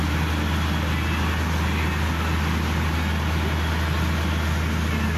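A tour schooner's inboard engine running steadily, a constant low drone with a broad hiss over it.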